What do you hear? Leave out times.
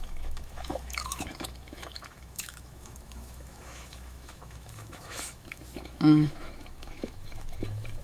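A person chewing and biting food close to the microphone.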